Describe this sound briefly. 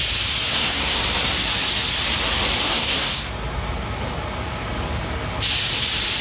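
Air-powered gravity-feed paint spray gun hissing steadily as it lays on a coat of paint.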